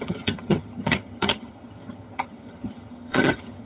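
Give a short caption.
Sharp wooden knocks and clacks as a rocking-chair frame is fitted together.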